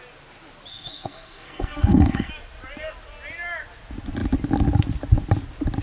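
Distant voices calling out across a football field, faint under the commentary microphone, with low rumbles on the microphone about two seconds in and again through the second half.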